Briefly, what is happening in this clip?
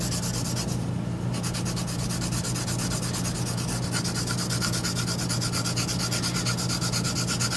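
Soft 6B graphite pencil held sideways, shading rapidly back and forth across paper in a continuous dry scratching rub, over a steady low hum.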